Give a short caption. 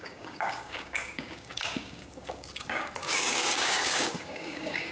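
A person eating rice topped with braised pork belly and sauerkraut from a stainless steel bowl with chopsticks. Chopsticks click and scrape against the steel bowl, with chewing.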